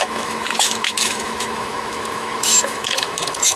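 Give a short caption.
Irregular light clicks, taps and knocks of a spirit level and small plywood blocks being handled and set on a plywood toe-kick frame.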